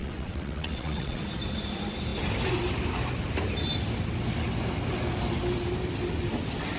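A steady low machine hum with some hiss. A thin high tone sounds briefly about half a second in.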